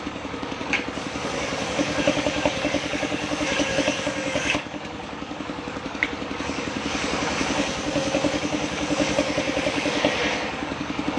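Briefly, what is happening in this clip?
Engine of a mobile circular sawmill running steadily with a fast, even chugging while the large circular blade rips through a log in passes.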